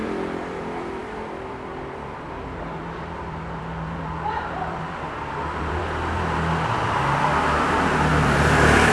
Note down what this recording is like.
Old community, In the alley, Traffic Sound, Sony Hi-MD MZ-RH1 +Sony ECM-MS907